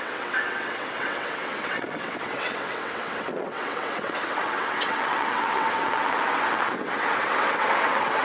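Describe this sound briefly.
Metra commuter train rolling past.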